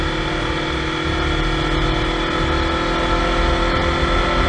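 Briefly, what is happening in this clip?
Kawasaki KLE400's parallel-twin engine pulling steadily uphill under throttle.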